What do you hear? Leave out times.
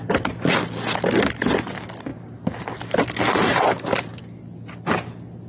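Hands-on work on an asphalt-shingle roof: old shingles and roofing felt being pulled up and handled, giving irregular scrapes, crackles and knocks.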